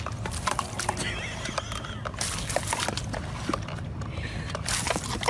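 A dog whining in short, high, wavering calls, with scattered clicks and rustles between them.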